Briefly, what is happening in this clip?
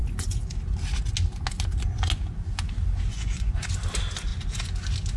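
Blue painter's tape peeled off a rubber hose.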